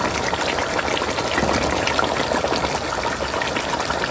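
Chicken and tomato masala sizzling in an aluminium cooking pot: a steady hiss with faint crackles.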